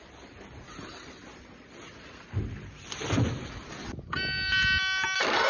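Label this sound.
walking tractor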